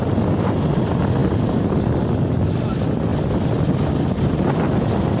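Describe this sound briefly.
Wind rushing over the phone's microphone on a moving motorcycle, with the motorcycle's engine running underneath as it rides along a rough road.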